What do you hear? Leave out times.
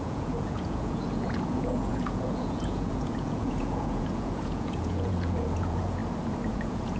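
Small waves lapping against shoreline rocks and reeds at the edge of a loch: a steady watery wash with many small scattered splashes and trickles.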